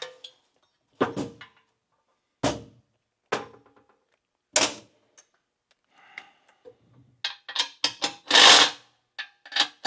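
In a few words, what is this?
cordless driver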